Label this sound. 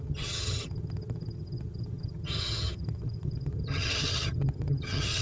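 barn owl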